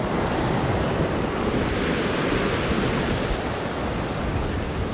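Ocean surf washing and breaking over the rocks below, a steady rushing wash, with wind buffeting the microphone.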